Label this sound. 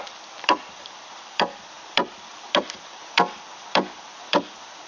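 machete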